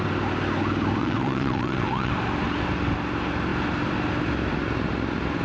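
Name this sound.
motorcycle engine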